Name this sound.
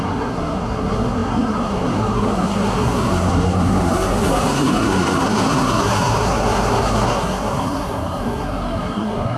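vehicle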